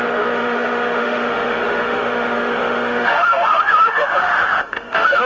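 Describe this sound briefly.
Fire-department two-way radio traffic from a scanner tape: narrow-band, garbled voices with no clear words, broken by short squelch dropouts between transmissions.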